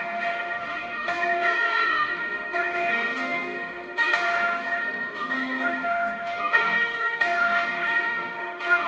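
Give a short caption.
Four swinging church bells, numbers II (F3), IV (B-flat3), V (C4) and VI of a six-bell Tyrolean-style ring, pealing together, their strokes overlapping in a continuous irregular clangour with long ringing tails.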